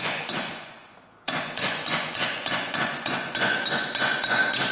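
Hammer blows on a 21 mm socket set on a bearing, driving the bearing down onto a Toyota solid front axle knuckle. The strikes are sharp and ring metallically, about three a second. A short pause comes early on, then steady hammering resumes.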